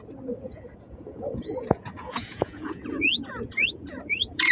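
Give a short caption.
Grey francolin calling.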